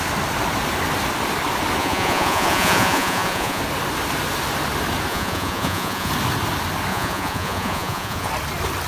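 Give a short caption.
Small ocean waves washing over and around shoreline rocks.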